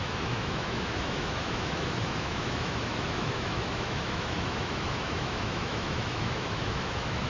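A waterfall's water rushing steadily, an even hiss of falling water with no breaks.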